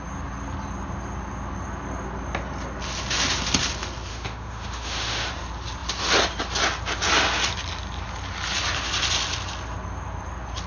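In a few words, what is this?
litter scoop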